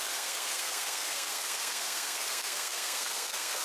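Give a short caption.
Steady rain falling: an even, unbroken hiss of countless drops, bright and light, with little low rumble.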